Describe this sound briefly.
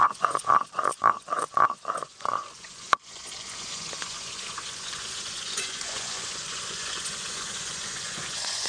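Whole bata fish sizzling in hot oil in a karai.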